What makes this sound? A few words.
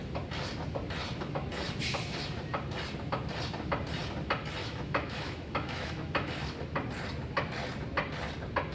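ratchet wrench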